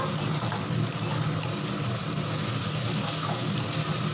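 Potato and pumpkin pieces frying with spices in mustard oil in a metal kadai, a steady sizzle. A metal spatula scrapes against the pan a few times as the mixture is stirred.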